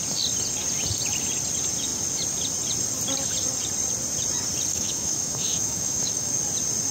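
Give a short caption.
Steady high-pitched insect chorus, with a few faint short chirps and calls over it.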